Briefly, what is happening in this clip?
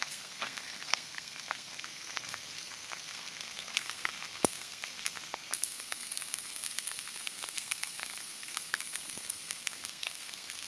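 Sleet falling at night, a steady patter of icy pellets ticking on the road, a wooden wall and roofs.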